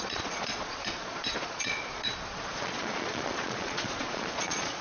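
A hammer striking metal: about seven quick, evenly paced blows with a short metallic ring in the first two and a half seconds, then a few lighter taps.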